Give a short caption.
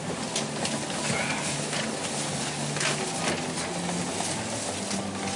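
Hino Blue Ribbon II city bus's inline-six diesel engine idling while the bus stands still, heard from inside the cabin, with scattered clicks and knocks from the bus interior.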